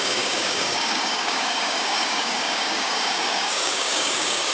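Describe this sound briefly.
Steady forest ambience: a continuous hiss with faint, thin, high insect tones running through it.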